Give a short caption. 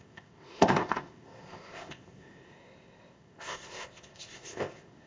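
A foam RC model jet wing being handled, moved and turned on a cutting mat: a few short rubbing and scraping sounds.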